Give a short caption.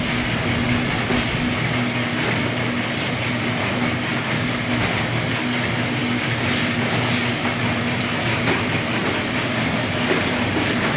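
Packaging machine for wrapping bars running continuously: a steady motor hum under ongoing mechanical clatter, with scattered sharper clicks.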